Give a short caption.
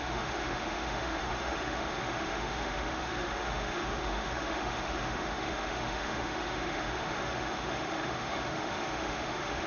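Film projector running steadily: an even motor whir with a fast, regular flutter from the film mechanism.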